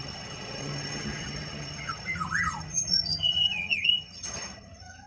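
Brown-chested jungle flycatcher (sikatan rimba dada coklat) singing a quick run of whistled notes that step down in pitch, from about one and a half seconds in, over a low steady hum that fades near the end.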